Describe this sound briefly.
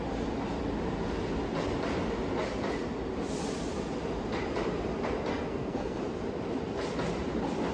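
New York City subway train running through the station, its wheels clacking over rail joints with a steady rumble.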